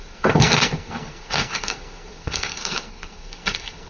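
Crinkling and rustling of plastic and paper food packaging in short bursts, the loudest about half a second in, followed by scattered light crackles and taps.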